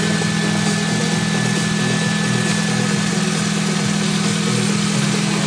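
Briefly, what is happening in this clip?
Nissan GA14 1.4-litre four-cylinder petrol engine idling steadily, with a thin, steady high whine running alongside.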